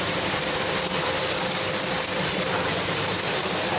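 Steady rushing and splashing of water circulating through live-seafood holding tanks, with a faint steady hum underneath.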